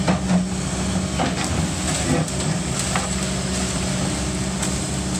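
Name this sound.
excavator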